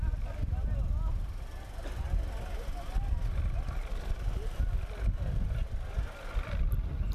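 A large outdoor crowd of men shouting and calling over one another, many voices at once, over a constant heavy low rumble.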